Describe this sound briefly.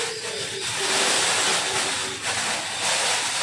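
Plastic bags crinkling and rustling as they are handled, an irregular crackly hiss.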